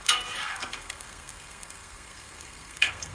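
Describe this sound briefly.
Food sizzling on a flat-top steel griddle, with metal spatulas scraping and clinking against the griddle surface several times.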